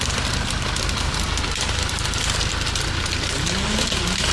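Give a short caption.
Diesel engine of a heavily loaded Thaco truck running at low speed, with dry acacia branches and bark crackling and snapping under its tyres.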